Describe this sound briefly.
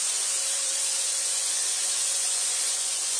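Handheld electric ULV cold fogger spraying disinfectant mist: its blower motor whines steadily over the hiss of the spray. Several times the whine sags in pitch and climbs back again.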